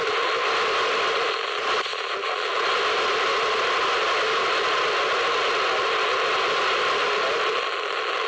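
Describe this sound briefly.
Steady hiss of an FM radio receiver with its squelch open, from an Icom IC-2730A tuned to a Space Station pass.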